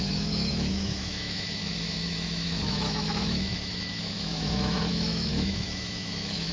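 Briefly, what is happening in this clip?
Makita variable-speed angle grinder fitted with a Manpa hole cutter attachment, running steadily while cutting scale shapes into a wooden log.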